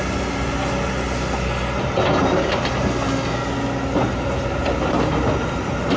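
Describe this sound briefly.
Kobelco hydraulic excavator's diesel engine running steadily while it digs and loads rock, with scattered sharp knocks and clanks of stone against the bucket.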